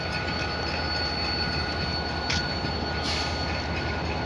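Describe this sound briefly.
EMD DDM45 diesel-electric locomotive approaching.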